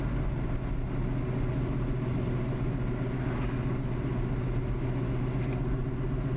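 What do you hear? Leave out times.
Steady low drone of cars cruising on the road: engine, tyre and wind noise heard from inside the following car, mixed with the loud unfiltered exhaust of the modified Chevy II drag car just ahead, blowing in through the open windows.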